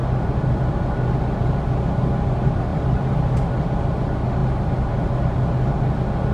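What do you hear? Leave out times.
Steady drone of a New Flyer Xcelsior XD40 diesel city bus heard from inside the passenger cabin: a low engine hum with road noise, little change throughout.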